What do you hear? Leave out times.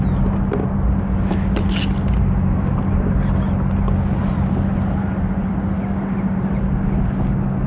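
Water lapping and sloshing against a plastic kayak hull, with scattered light knocks and clicks from fishing gear being handled, over a steady low hum.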